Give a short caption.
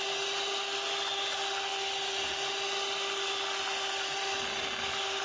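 Electric hand mixer running with a steady motor whine, its beaters whipping a cream mixture with crushed chocolate cookies in a glass bowl.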